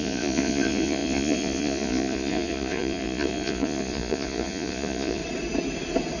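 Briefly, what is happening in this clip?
Small steam locomotive running, heard from its cab.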